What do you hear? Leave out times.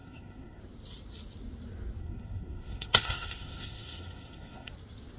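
Twigs snapping and leaves rustling as tree branches are pulled by hand.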